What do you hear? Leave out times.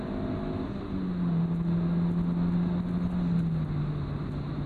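Renault Clio III GT 1.6 16-valve four-cylinder with a Supersprint centre pipe and rear exhaust, heard from inside the cabin while driving at about four to five thousand rpm.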